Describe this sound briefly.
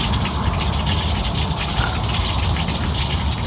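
Wet chewing and mouth sounds of someone eating steamed enoki mushrooms, with small clicks and taps throughout.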